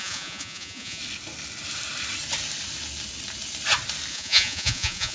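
Egg whites sizzling in a nonstick frying pan, a steady high hiss, with a couple of sharp clicks of a utensil against the pan about three and a half seconds in.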